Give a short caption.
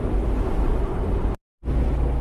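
Steady engine drone and tyre noise of a semi-truck heard from inside the cab while it cruises on a snowy highway.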